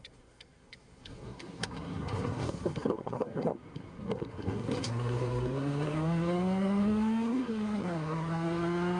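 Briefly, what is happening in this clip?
Car engine heard from inside the cabin, accelerating hard through the gears on a timed acceleration run.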